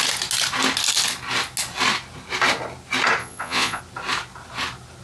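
Chewing a dry, crunchy white-chocolate cookie: a steady run of crunches, about three a second, that grow fainter as the bite is chewed down.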